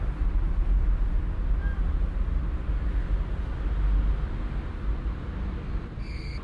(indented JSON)
{
  "title": "erkrath, kleine trommelgruppe, taxifahrer karneval - erkrath, kreuz strasse, karneval",
  "date": "2008-04-18 13:39:00",
  "description": "kleine trommelgruppe, taxifahrer karneval\nproject: :resonanzen - neanderland soundmap nrw: social ambiences/ listen to the people - in & outdoor nearfield recordings",
  "latitude": "51.22",
  "longitude": "6.91",
  "altitude": "57",
  "timezone": "Europe/Berlin"
}